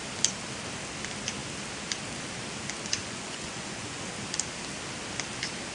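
Knitting needles clicking faintly and irregularly as stitches are worked along a row, over a low steady hiss.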